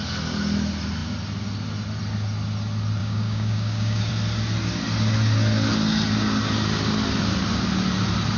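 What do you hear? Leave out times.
A low, steady engine hum that grows gradually louder.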